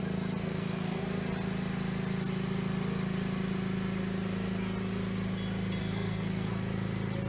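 Slow-moving parade vehicle engines running in a steady low drone as they roll past, with two brief high chirps close together about six seconds in.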